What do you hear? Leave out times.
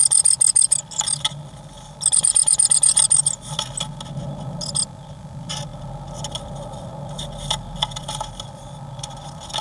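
Great tit scrabbling about inside a wooden nest box.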